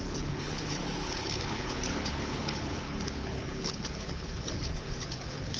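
Origami paper crinkling and rustling in the hands as it is folded, small scattered crackles over a steady background hiss.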